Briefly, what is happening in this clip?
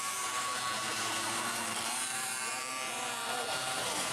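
Several mini racing motorbikes buzzing at high revs as they ride through the bend, their engine pitch rising and falling.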